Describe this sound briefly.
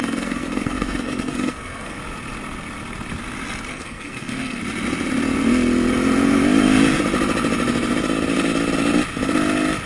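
Enduro motorcycle engine heard from on board, revving up and down on a dirt trail.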